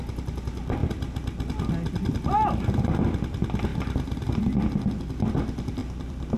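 Scattered sharp pops of paintball markers firing at irregular intervals across the field, mixed with distant shouting, including one short high cry about two seconds in.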